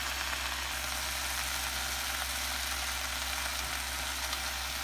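Bacon grease, vinegar and water sizzling steadily on the hot griddle plate of an electric smokeless grill, the liquid cooking down fast. The grill's fan hums low and steady underneath.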